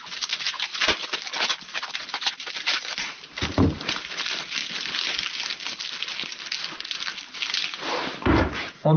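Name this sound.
gloves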